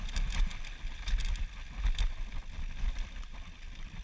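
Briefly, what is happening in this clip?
Mountain bike descending a rocky gravel trail: wind buffeting the action camera's microphone, with tyres crunching over loose stones and frequent sharp knocks and rattles as the bike hits bumps.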